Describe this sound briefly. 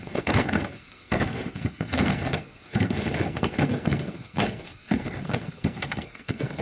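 Dried corn cobs knocking and clattering against one another as they are dropped by hand into a woven plastic sack, with the sack rustling; the knocks come thick and irregular.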